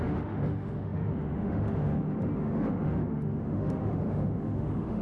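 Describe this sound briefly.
A vehicle engine running loud and steady: a low rumble with noisy hiss over it.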